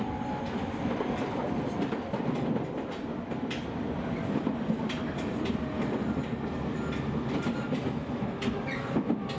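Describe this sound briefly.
Running sound of a JR East E501 series electric train heard from inside the car: wheels clattering over the rails with a steady rumble.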